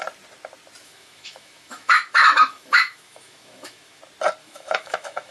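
Short animal calls, several in quick succession, in three clusters: near the start, around one and a half to two and a half seconds in, and around four and a half seconds in.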